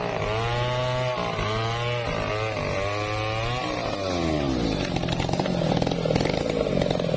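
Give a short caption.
Stihl 070 two-stroke chainsaw at full throttle, cutting through a thick mahogany trunk; its engine note wavers up and down as the chain loads in the wood.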